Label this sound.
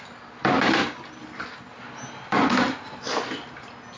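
plastic bottle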